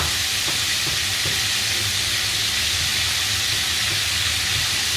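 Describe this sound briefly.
Breaded chicken pieces frying in hot oil in a pan.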